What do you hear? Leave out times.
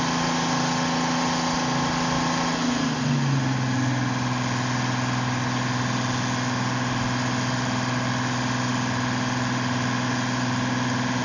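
Pyke rail crane's engine running steadily.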